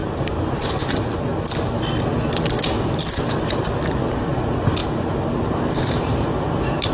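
Poker chips clicking together in scattered small clusters as a player fiddles with his chip stacks, over a low steady room hum.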